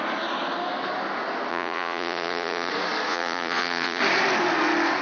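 A pack of late model stock cars racing past on the short track, several engines running together. The sound grows louder about four seconds in as cars pass close, and their engine pitch drops as they go by.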